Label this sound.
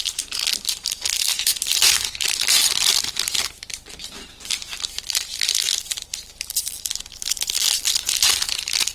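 card pack wrapper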